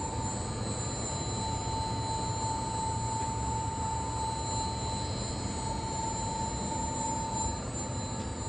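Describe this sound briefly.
A 50-ton high-speed press for bandsaw blade production, fed by two servo strip feeders, running continuously.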